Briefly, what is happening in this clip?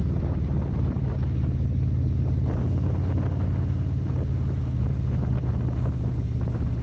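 Motorcycle engine running steadily at road speed, its low note shifting slightly a few times, with wind rushing over the microphone.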